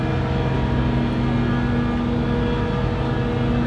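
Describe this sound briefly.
XCMG XC7-SV12 skid steer loader's diesel engine running steadily as the machine manoeuvres.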